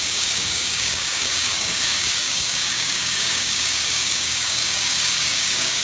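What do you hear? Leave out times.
Air plasma cutter cutting a metal plate.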